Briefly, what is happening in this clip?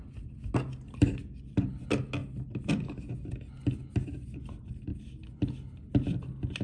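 Small 2.5 mm hex screwdriver turning screws into a 3D-printed plastic fan mount: a run of irregular small clicks and scrapes of metal on screw and plastic.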